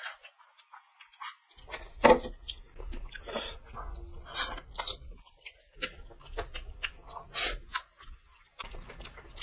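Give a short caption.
Two people eating instant noodles straight off plates with no hands: close-up slurping and chewing in many short, irregular sounds.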